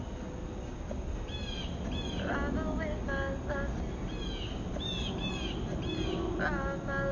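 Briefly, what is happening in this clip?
Birds singing outdoors.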